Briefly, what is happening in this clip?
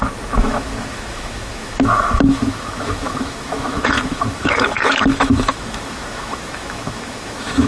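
Waves slapping and splashing against a sailing kayak's hull as it moves through choppy water, with irregular sharp knocks over a steady muffled rush.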